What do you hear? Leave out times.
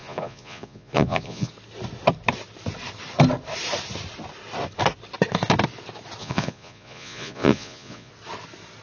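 Black plastic lower dash cover panel being handled and worked off by a gloved hand.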